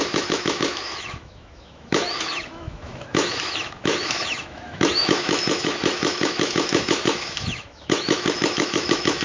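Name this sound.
paintball marker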